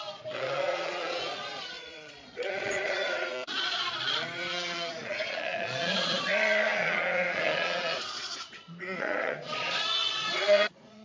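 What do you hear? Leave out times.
A flock of ewes and newborn lambs bleating, with many overlapping calls, some deep and some high-pitched.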